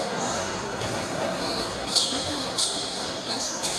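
A basketball being dribbled on a hardwood gym floor, with two louder bounces about two seconds in. Short high-pitched squeaks of sneakers on the court come in the second half.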